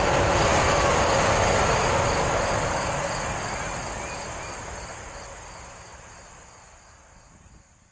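Jet noise from an airliner passing low on approach, with a high insect chirp pulsing nearly three times a second. Both fade out evenly to silence over about eight seconds.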